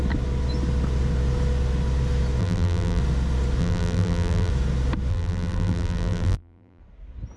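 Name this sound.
boat engine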